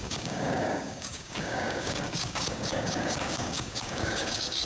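A toothbrush scrubbing a small metal brake-pad anti-rattle clip: a run of quick, irregular, faint scratchy strokes.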